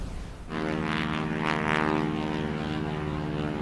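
An aircraft engine running at a steady pitch, coming in under a second after a brief rush of noise.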